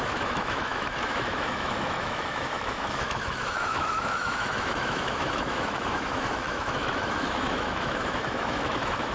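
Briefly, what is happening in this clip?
Radio-controlled car's motor and drivetrain whining as it drives, the pitch rising and dipping with the throttle, over steady rough tyre noise on gravel.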